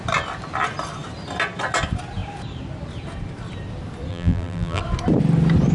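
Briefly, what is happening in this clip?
Light metal clicks and taps of a bicycle suspension fork and headset parts being fitted into the frame.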